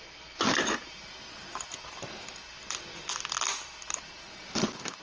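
Brittle PLA support material cracking and snapping as it is pulled by hand off a flexible TPU-printed shoe. A loud cluster of cracks comes about half a second in, then several sharper single snaps and small clicks.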